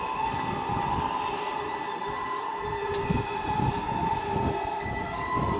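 A steady drone of several held tones over a rough, fluttering low rumble.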